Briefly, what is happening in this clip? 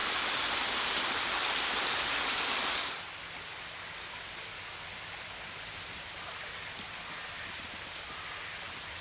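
Water rushing down a stone-lined open culvert stream, a loud steady splashing rush.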